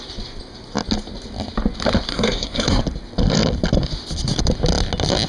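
Handling noise from a camera being moved and set down on a box: irregular knocks, taps and rustles, with one sharp knock about three seconds in and a thicker cluster of bumps after it.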